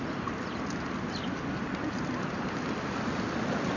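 Steady city ambience: a continuous hum of distant road traffic.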